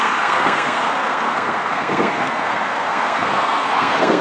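A fire engine pulling away down the street: a steady rushing of engine and road noise, with no siren sounding.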